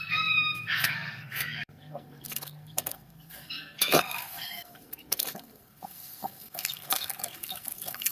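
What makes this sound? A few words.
chicken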